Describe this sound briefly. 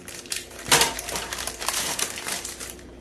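Parchment baking paper crinkling and rustling in irregular spells as it is peeled off a loaf of bread, over a faint steady hum.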